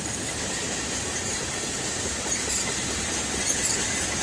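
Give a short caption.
Freight train cars, tank cars and boxcars, rolling steadily past: a continuous rumble and clatter of steel wheels on the rails. A thin, steady, high wheel squeal runs over it.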